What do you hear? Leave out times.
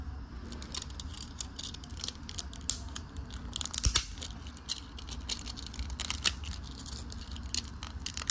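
Plastic 3D-printed support material snapping and crackling as it is broken away from a black print: irregular clusters of sharp cracks with pauses between, over a steady low hum.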